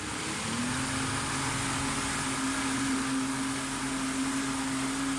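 1994 Force 70 hp two-stroke outboard opened to full throttle, its pitch climbing about half a second in and then holding steady, over the rush of the churning wake.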